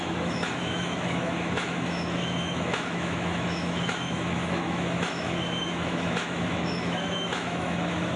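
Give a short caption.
Paper bag making machine running steadily: a dense mechanical clatter over a low hum.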